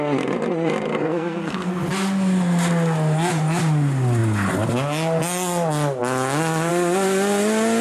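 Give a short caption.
Rally cars passing one after another through corners, their engines revving hard. Pitch climbs through the gears and drops sharply as they brake.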